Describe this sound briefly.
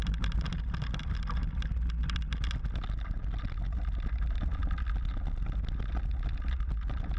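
Mountain bike running fast over a rough dirt trail: a constant low rumble of wind on the camera's microphone, with the rattle and clatter of the bike and tyres over the ground.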